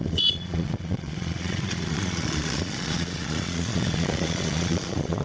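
Small motorcycle engine running steadily while riding, with wind rushing over the microphone.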